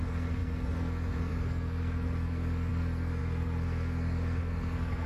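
Narrowboat's inboard diesel engine running steadily at cruising speed: a loud, even, unchanging hum.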